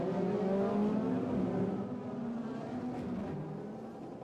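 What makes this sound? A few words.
race car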